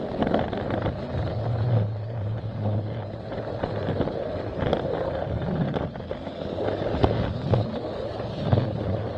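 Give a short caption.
Battery-powered Plarail toy train running along plastic track, heard close up from the camera riding on it: the small motor and gearbox run steadily while the wheels rattle over the track, with scattered clicks.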